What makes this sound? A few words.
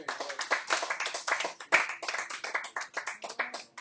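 applause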